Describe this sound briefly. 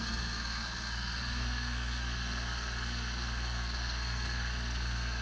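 Genie Z-62/40 articulating boom lift's engine running steadily while the boom is operated.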